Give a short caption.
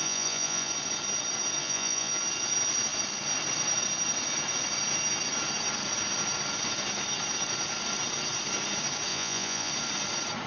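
Chu-Kuang Express passenger carriages rolling into the station under braking, giving a high, steady, many-toned brake squeal over a low rumble of the train.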